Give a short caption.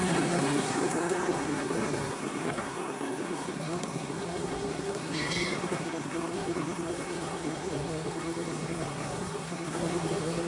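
Komatsu hydraulic excavator's diesel engine running continuously, rising and falling in pitch and loudness several times as the boom and bucket dig under hydraulic load.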